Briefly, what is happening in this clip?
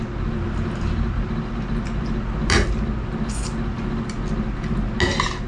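Metal spoon and fork clinking and scraping against a ceramic plate and a stainless steel bowl while eating.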